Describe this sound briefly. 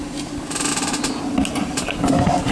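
Scattered faint clicks and rustles over a steady low hum.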